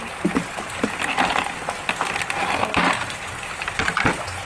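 Clear plastic packaging crinkling and crackling as it is handled, in several short irregular bursts with a few sharp clicks.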